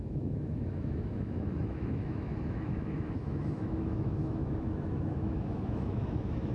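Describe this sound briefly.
Small single-engine propeller plane running steadily at low power as it comes in low over the runway to land.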